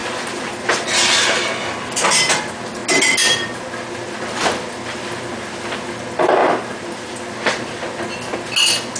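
Dishes and wire dish racks clattering and clinking as they are handled and set down. There are several separate clatters, the loudest about six seconds in, and some ring briefly like china or glass.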